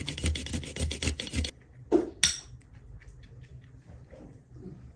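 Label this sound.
scraping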